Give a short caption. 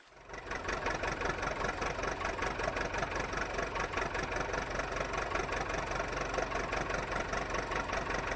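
Engine idling with a steady, evenly pulsing chug.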